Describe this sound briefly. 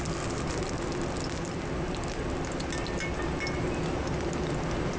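Cubes of pork sizzling in hot oil in a pan, with a few metal clinks and scrapes of a slotted ladle as the pieces are scooped out.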